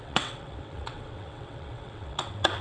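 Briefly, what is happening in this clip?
Hammer tapping a cap into an aluminium CD4E transmission case while a C-clamp presses it in: sharp metallic taps in irregular clusters of a few at a time. A steady low hum runs underneath.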